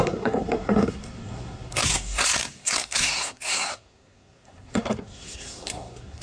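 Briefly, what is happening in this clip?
Cordless impact wrench run in many short bursts, spinning out cover bolts one at a time.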